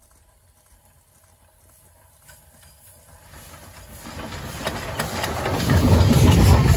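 Somerset & Dorset Joint Railway 7F 2-8-0 steam locomotive running towards and past with a train of goods vans: faint at first, it grows steadily louder from about halfway and is at its loudest near the end as the engine passes close by.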